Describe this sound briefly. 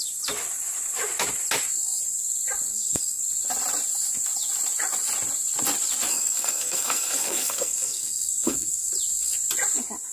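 Sharp knocks, likely from hand-tool work on the barn.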